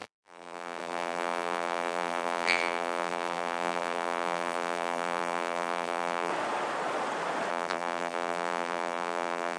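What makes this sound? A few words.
river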